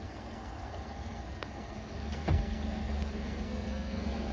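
A distant firework shell boom: one dull thump with a quick falling sweep about two and a half seconds in. It sits over a low, steady engine-like hum that grows a little louder after the boom.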